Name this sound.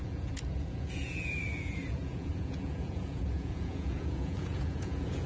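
hydraulic crimper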